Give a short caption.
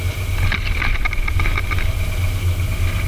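Engine of a small yellow site dumper running steadily with a low drone and a faint high whine.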